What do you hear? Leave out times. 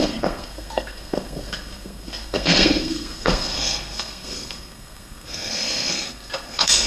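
Cables and connectors being unplugged and plugged in by hand: scattered clicks and knocks with rustling in between.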